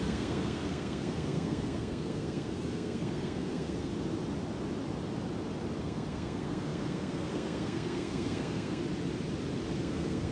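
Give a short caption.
Ocean surf breaking on a sandy beach.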